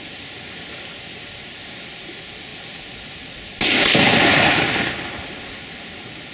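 A single rifle shot about three seconds in: a sharp crack followed by a long echo that fades over about two seconds. Before it there is only faint outdoor background.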